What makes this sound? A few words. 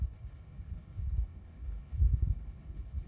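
wind, cat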